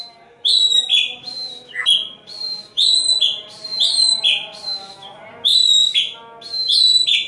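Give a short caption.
A caged murai batu (white-rumped shama) singing prenjak (prinia) calls it has learned to mimic.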